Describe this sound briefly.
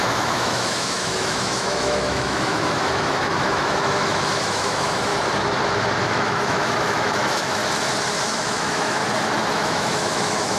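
Steady road-traffic noise on a wet street: tyres hissing on wet asphalt as cars pass.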